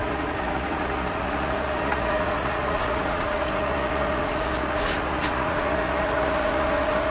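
Cat M315D wheeled excavator's diesel engine idling, heard from inside the cab: a steady hum with a constant whine over it. A few faint clicks come from about two to five and a half seconds in.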